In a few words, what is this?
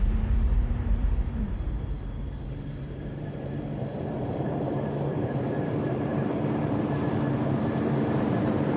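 rumble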